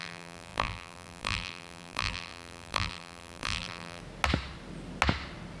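Hammer blows driving a wooden stake into hard ground: about nine sharp, evenly paced strikes, roughly one every three-quarters of a second.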